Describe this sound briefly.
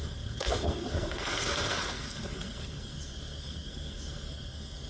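Palm leaves being chopped with a blade: sharp strikes at irregular intervals, some in quick runs, with bursts of leaf rustling in between.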